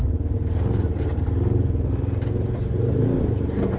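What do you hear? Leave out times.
Polaris RZR XP 1000 side-by-side's parallel-twin engine revving up and down over and over in rock-crawling throttle bursts. The pitch rises and falls with each push of the throttle, over a low steady drone.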